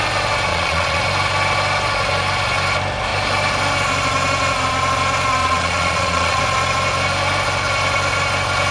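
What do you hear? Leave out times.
Engine of a homemade hydraulic backhoe running steadily while the backhoe digs and dumps soil, its pitch dipping slightly now and then.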